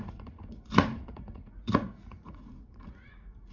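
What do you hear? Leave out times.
Kitchen knife dicing an onion on a plastic cutting board.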